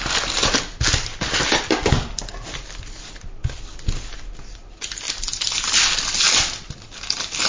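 Foil trading-card packs from a 2017-18 Donruss Optic NBA box crinkling as they are pulled out of the box and handled, with louder crinkling and tearing in the last few seconds as a pack is ripped open.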